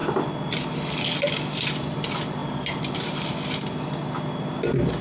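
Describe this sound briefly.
Scattered light clicks and clinks of kitchen utensils against a stainless steel mixing bowl.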